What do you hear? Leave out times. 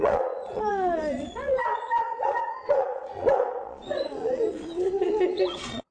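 Greyhounds in kennel pens barking and whining, several calls overlapping, some sliding up and down in pitch.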